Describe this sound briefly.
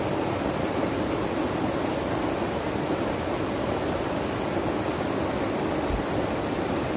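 Heavy rain pouring down steadily, an even, unbroken hiss of falling water.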